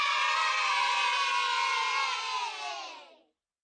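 A group of children shouting together in one long cheer. It fades slightly and cuts off about three and a half seconds in.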